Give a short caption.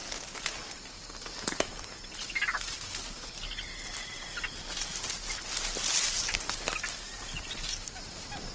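Rainforest ambience.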